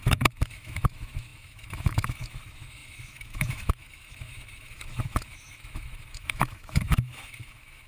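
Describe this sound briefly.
Mountain bike descending a rocky trail, picked up by a GoPro riding with it: irregular knocks and rattles as the bike jolts over rock and dirt, over a constant low rumble of tyres and wind.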